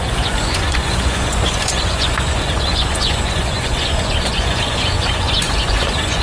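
Outdoor rural background: a steady low rumble with many short, scattered chirps and clicks.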